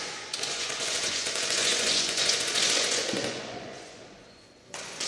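Rapid, overlapping shots from several players' game guns in an indoor close-quarters match, echoing around a large hall. The firing fades away about four seconds in, then breaks out again suddenly near the end.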